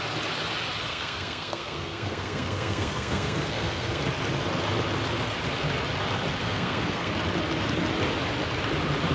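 Rivarossi model train running: the E 444 electric locomotive's motor and the TEE coaches' wheels rolling over the track make a steady rushing rumble, which grows a little louder from about two seconds in.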